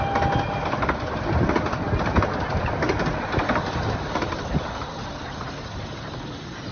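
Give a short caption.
Steam train running.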